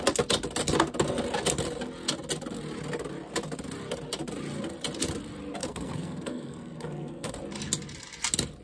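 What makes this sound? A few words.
spinning top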